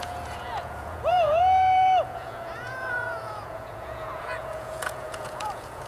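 Spectators shouting long, high-pitched calls as a football play runs: one loud drawn-out shout lasting about a second, starting about a second in, then a shorter, higher call around three seconds in.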